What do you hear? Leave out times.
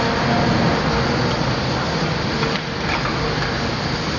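Caterpillar 336F excavator's Cat C9.3 diesel engine running steadily, with a steady mid-pitched tone running through it and a few faint clicks.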